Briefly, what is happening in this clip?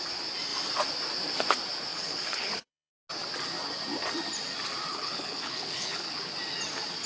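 Steady, high-pitched drone of insects, with a few faint clicks and rustles over it.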